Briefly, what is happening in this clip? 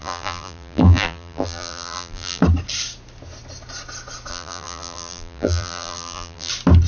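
An ink-blending tool's foam pad is rubbed and swirled over paper, blending ink in with a soft, scratchy rubbing.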